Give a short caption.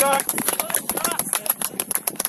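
A few spectators clapping rapidly and irregularly close to the microphone, mixed with short shouts of cheering.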